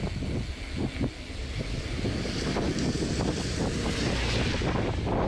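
Loud wind noise buffeting the microphone while riding, an uneven rush of air that gusts and flickers, growing hissier for a couple of seconds near the middle.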